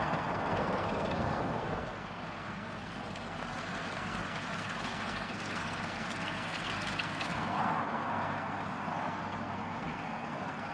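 John Deere 6120M tractor running under load while driving a SIP Spider tedder through cut grass, engine and spinning tedder rotors together as one steady machine sound. It drops a little in loudness about two seconds in and rises again.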